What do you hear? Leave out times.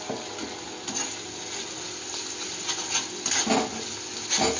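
Onions, green chillies, ginger and garlic sizzling in hot coconut oil in a steel kadai, stirred with a metal spoon that scrapes and clinks against the pan now and then.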